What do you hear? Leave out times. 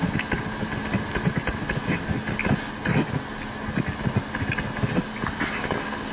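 Livescribe smartpen writing on paper: irregular scratches and taps of pen strokes, picked up close by the pen's own microphone over a steady hiss and a faint low hum.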